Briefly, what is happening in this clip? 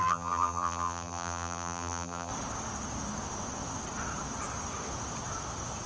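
Steady, high-pitched chorus of insects chirring.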